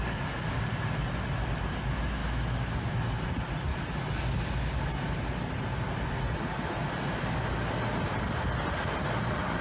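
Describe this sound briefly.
East Midlands Trains diesel train's engines running with a steady low rumble and a constant mid-pitched tone.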